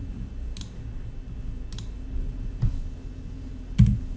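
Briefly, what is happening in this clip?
Computer keyboard typing: a quick burst of keystrokes.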